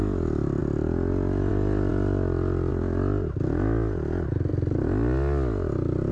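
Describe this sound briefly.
Dirt bike engine revving hard while climbing a steep, rocky hill, its pitch rising and falling as the throttle is worked. It dips briefly a couple of times.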